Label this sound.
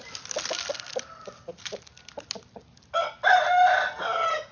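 rooster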